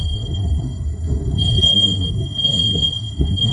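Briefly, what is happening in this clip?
Ceiling-mounted fire alarm beeping a high-pitched tone, short beeps repeating in groups with brief pauses between, over a low rumble.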